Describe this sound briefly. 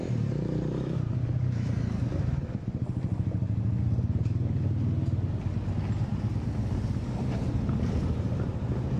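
JR Kyushu 817 series electric train rolling slowly closer, a steady low rumble.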